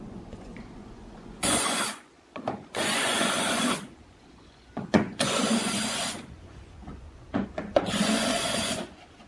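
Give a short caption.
A screwdriver working screws out of a fan's plastic housing, with the plastic parts being handled: irregular clicks, knocks and rattles.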